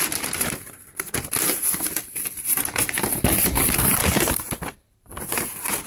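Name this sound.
paper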